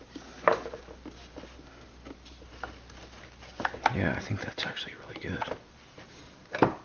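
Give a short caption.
A metal hand tool clicking and scraping against a chainsaw's plastic handle housing as it pries at tight rubber vibration-mount plugs.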